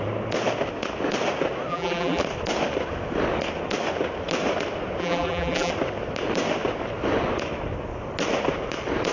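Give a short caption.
A 36-shot, 1-inch fireworks cake firing in a steady string.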